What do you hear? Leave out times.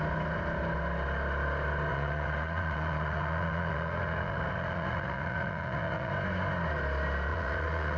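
Formula Vee race car's air-cooled Volkswagen flat-four engine running hard on track, heard onboard.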